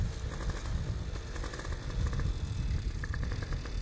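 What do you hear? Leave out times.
Wind buffeting the microphone.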